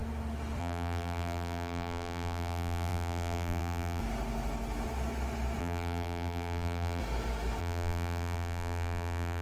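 Diesel engine of a Shantui crawler bulldozer running steadily as the dozer pushes and grades sand with its blade.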